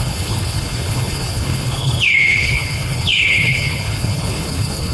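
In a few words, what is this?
animal call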